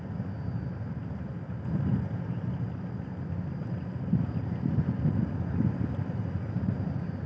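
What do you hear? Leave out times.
Steady low rumble of ships' engines running at the quay.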